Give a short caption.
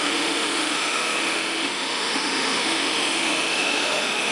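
Hoover Dial-A-Matic upright vacuum cleaner running steadily, with its motor hum and rushing airflow, while it is pushed back and forth over carpet.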